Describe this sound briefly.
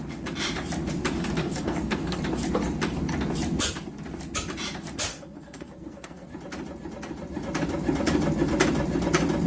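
A 1915 Majestic 5 hp hit-and-miss engine, a Waterloo Boy contract engine, running with a fast, even mechanical clatter.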